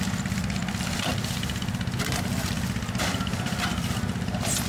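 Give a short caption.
Kubota combine harvester's diesel engine running steadily with a rapid low pulse, and several sharp clicks or knocks at irregular moments.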